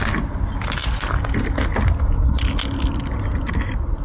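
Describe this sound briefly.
Brass revolver cartridges being pushed by hand one by one into an aluminum speedloader: light, irregular metallic clicks and clinks as the cases tap the loader and each other.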